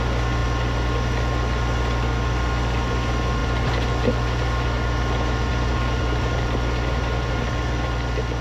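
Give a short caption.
LS MT125 compact tractor's diesel engine running steadily under load while it pulls a box blade through a gravel driveway.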